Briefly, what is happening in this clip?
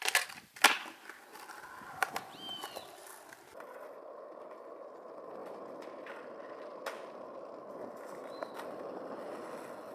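Skateboard on hard ground.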